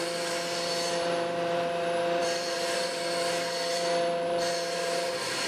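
Incremental sheet metal forming: a CNC machine's round-tipped stylus tool running around the metal sheet, giving a steady squeal of several tones over a scraping hiss. The hiss drops out briefly a couple of times.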